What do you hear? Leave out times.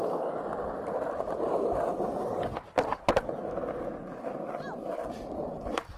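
Skateboard wheels rolling over concrete in long runs, broken by sharp clacks of tail pops and board landings.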